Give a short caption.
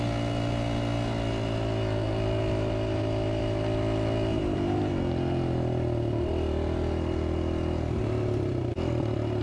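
Dirt bike engine running while riding a trail.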